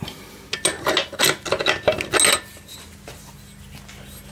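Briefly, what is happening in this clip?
Metal clinking and clattering as the reverse lever mechanism is worked loose and lifted out of the top of a Reliant Robin four-speed gearbox.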